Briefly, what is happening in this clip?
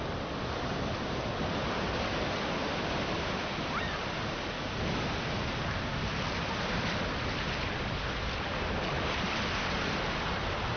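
Ocean surf: waves breaking and washing over the shallows as a steady rush, with wind buffeting the microphone.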